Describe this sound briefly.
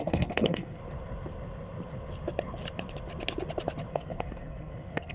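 Wire whisk scraping and tapping against the inside of a metal mixing bowl as thick batter is scraped out.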